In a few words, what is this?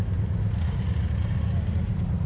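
motorcycle engine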